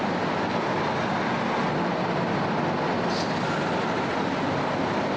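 Volvo FH 460 truck's six-cylinder diesel engine running steadily as the truck creeps forward inside the ferry's enclosed vehicle deck.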